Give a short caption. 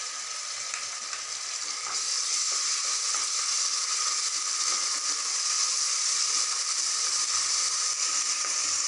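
Shallots, green chilies and ginger-garlic paste sizzling in groundnut oil in an aluminium pressure cooker while a spoon stirs them.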